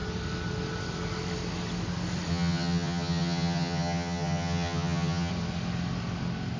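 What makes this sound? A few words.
engine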